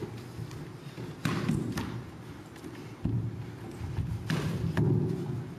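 Thuds and slaps of kickboxing strikes and footwork on a wooden floor, about half a dozen sharp hits that echo in a large hall.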